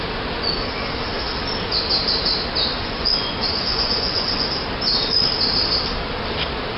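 High-pitched chirps and short rapid trills, repeated several times and loudest near the end, over the steady hiss of a trail camera's microphone.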